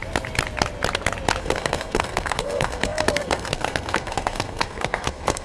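Scattered clapping from a small group of people, quick irregular claps that stop suddenly near the end.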